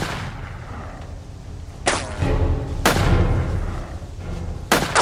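Five handgun shots fired one at a time, each with a short echoing tail, the last two in quick succession.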